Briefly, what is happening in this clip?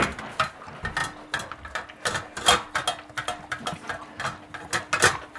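A pet eating from a food bowl in a metal stand.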